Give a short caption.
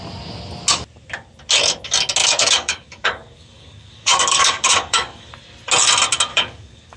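Ratchet wrench clicking in short bursts of strokes with pauses between, running 5/16 flange nuts down onto bolts through a steel trailer frame.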